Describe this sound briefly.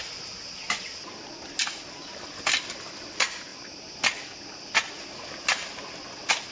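Chickens calling in short falling chirps and pips over a steady high-pitched drone.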